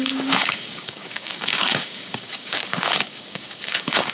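Clear plastic binder sleeves crinkling and rustling in irregular bursts as photocard pages are turned and handled.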